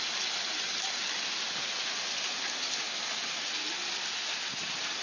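Chicken pieces frying in oil in a pan: a steady sizzling hiss with a few small pops.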